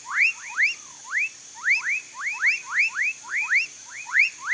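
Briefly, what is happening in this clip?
Frogs calling in a swamp.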